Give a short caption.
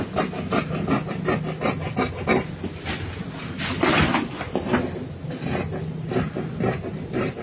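Scissors snipping through fabric along the edge of a paper pattern.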